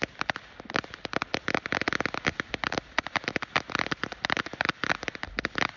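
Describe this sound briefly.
Ground fountain firework spraying sparks.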